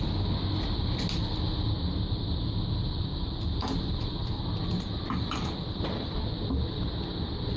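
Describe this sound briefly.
Scattered sharp plastic clicks and snaps as a headphone ear cup and its parts are handled and pried apart, over a steady low background rumble.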